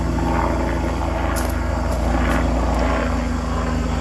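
An aircraft flying overhead: a steady low engine drone with a faint regular beat through it.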